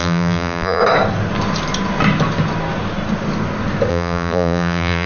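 The last of the water pouring into an aluminium pressure cooker, then a few clinks and knocks of kitchenware being handled: a sharp ringing one about a second in, and another around two seconds.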